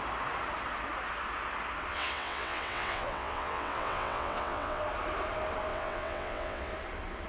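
A jet airliner passing close by: a steady rush of engine noise, with a steady whine coming in about halfway through.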